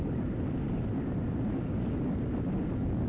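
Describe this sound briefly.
Steady wind rush on the camera microphone mixed with engine and tyre noise from a vehicle travelling at road speed on a highway.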